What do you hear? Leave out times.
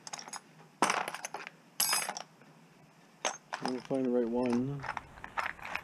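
Loose steel screwdriver bits and sockets clinking and rattling against each other in a plastic tray as they are picked through, in irregular bursts with pauses between.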